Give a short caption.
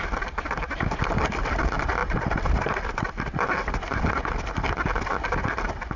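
Continuous scuffing and rustling from a camera riding on a Siberian husky's back as the dog walks, its fur rubbing against the camera.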